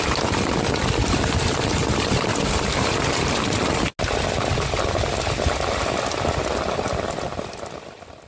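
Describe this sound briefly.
Heavy rain falling on a road and roadside vegetation, a dense, steady patter.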